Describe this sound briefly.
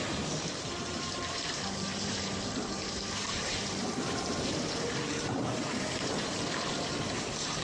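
Running fresh water splashing and trickling steadily, the stream the manatees are drinking from.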